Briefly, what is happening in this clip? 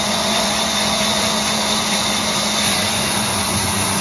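Sawmill band saw running steadily as it rips a long teak log lengthwise.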